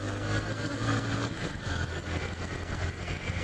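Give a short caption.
Single-cylinder four-stroke engine of a Honda CG 150 Fan motorcycle running steadily under way, heard from the bike with wind noise over the microphone.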